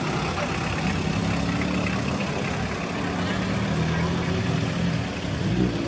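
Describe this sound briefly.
Modified cars' engines revving and pulling away one after another, their pitch rising and falling. The sound cuts off abruptly between short clips several times.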